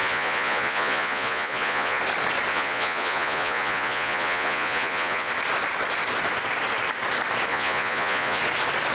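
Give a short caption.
Audience applauding steadily, a dense, sustained round of clapping.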